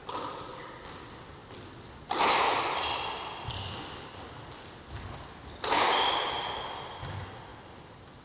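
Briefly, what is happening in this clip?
Squash rally.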